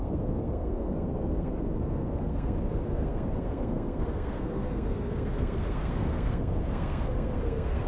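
Ocean surf breaking and washing up the beach, with wind rumbling on the microphone.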